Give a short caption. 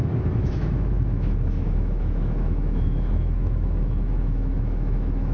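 Cabin of a 2005 ElDorado EZ Rider II transit bus under way: its Cummins ISB diesel engine runs with a steady low drone and road noise.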